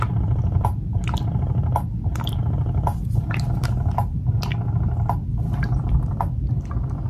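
Electric breast pump running: a steady low hum with short wet squishing clicks about twice a second as the suction cycles and milk sprays into the collection bottle.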